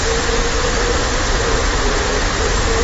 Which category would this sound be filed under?
Soundscapes > Nature